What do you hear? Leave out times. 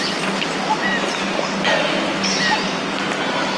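Open-air ambience with a steady faint low hum and scattered short, thin bird chirps and small clicks.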